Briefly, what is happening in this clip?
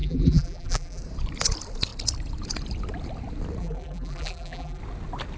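Canal water splashing and sloshing right at a waterline microphone in irregular bursts as a swimmer moves through it.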